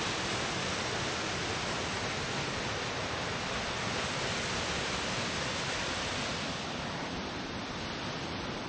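Waterfall pouring over rocks into a pool: a steady rushing of water, a little duller in the last few seconds.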